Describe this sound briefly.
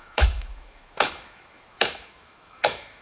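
Hultafors Hunter's Axe, a small 1.2 kg axe, chopping branches off a felled tree.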